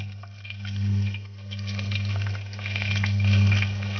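Cumin seeds sizzling faintly as they roast in hot oil in a steel kadhai, stirred with a wooden spatula, with a light crackle over a steady low hum.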